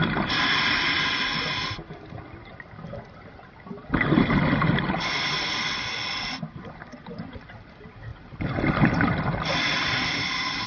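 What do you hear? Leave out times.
A scuba diver breathing underwater through a regulator.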